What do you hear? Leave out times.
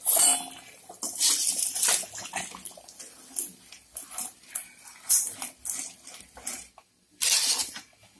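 Metal kitchenware on a kadai of thin curry gravy: a steel lid lifted off, sharp clinks of metal against the pan, and the gravy sloshing as masala is scraped in and stirred with a spoon.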